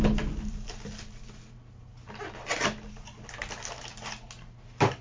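A cardboard trading-card hobby box being opened and handled by hand: a thump as it is pulled open, then scraping and rustling of cardboard and a wrapped pack being lifted out, with a short sharp click near the end.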